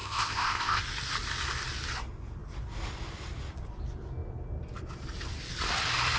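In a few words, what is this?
concrete trowel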